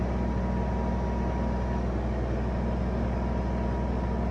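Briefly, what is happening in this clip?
Kubota BX23S compact tractor's three-cylinder diesel engine running steadily while it powers the backhoe digging out a stump, with a few light knocks.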